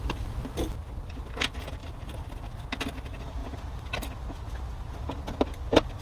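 Scattered clicks and light knocks of hands handling plastic parts around an engine bay's air intake box, the loudest knock about five and a half seconds in, over a low steady rumble.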